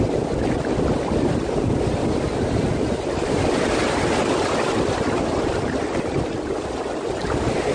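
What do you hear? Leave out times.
Shallow sea surf washing and fizzing in foam, with wind rumbling on the microphone.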